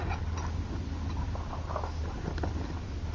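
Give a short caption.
Rifle and gear handling as the Nemesis Arms Vanquish takedown rifle is packed into its backpack.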